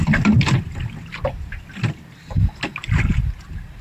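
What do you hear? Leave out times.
Knocks and rubbing against the wooden hull of a small boat as a handline and metal jig are handled.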